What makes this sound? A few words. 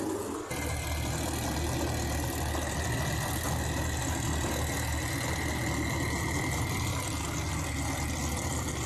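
car engine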